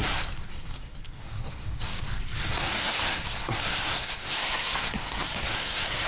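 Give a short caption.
Plastic trash bag crinkling and rustling as an RV toilet is set down into it and the bag is pulled up around it, with a few knocks from the toilet being handled.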